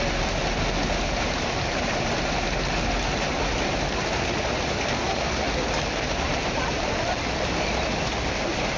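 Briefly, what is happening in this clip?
Heavy rain falling steadily onto a wet road and the surrounding vegetation.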